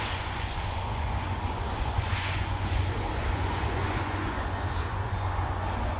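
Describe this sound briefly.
Airliner engines running loud and steady, with strong wind buffeting the microphone in a heavy low rumble.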